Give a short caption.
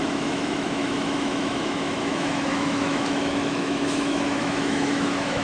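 Fire trucks' engines running steadily: a constant low hum with a fainter higher tone above it, over a steady rushing noise.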